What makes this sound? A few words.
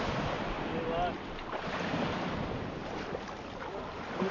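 ocean waves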